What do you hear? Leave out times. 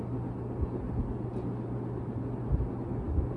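Ceiling fan running with a steady low hum and a soft rush of moving air, plus some uneven low rumbling.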